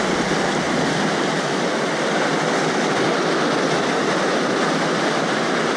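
Sea surf washing over shoreline rocks: a steady rushing of breaking waves.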